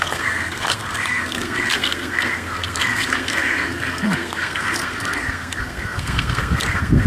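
Wet mud squelching and clicking as an arm digs into a mud hole in a bank, under a run of short repeated animal calls, about two or three a second.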